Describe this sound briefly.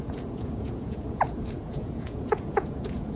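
Sugar glider making its happy call.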